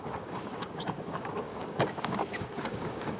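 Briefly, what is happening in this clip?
Pedal boat's paddle wheel churning the lake water as it is pedalled, a steady splashing with scattered small clicks and squeaks.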